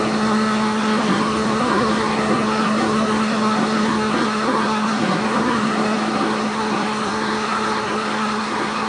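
Steady low hum with a hiss, unchanging throughout, with no impacts or shots.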